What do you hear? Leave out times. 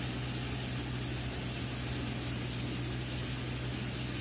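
A multi-crop thresher driven by a 35 BHP diesel tractor running steadily under load. It makes a loud, even drone with a strong low hum and a constant rushing noise over it.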